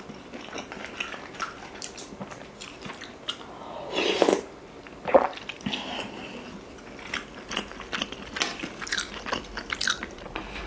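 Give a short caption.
Close-miked wet chewing and crunching of a mouthful of beef rib soup with rice and kimchi, a rapid run of small crunchy clicks.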